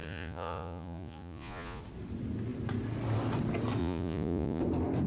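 Close-miked chewing of battered, deep-fried crispy mushroom with chili sambal. There are a couple of crisp crunches about one and a half seconds in, then steady wet chewing that grows louder near the end.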